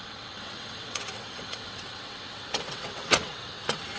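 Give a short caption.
A steady mechanical hum with a scatter of clinks and knocks.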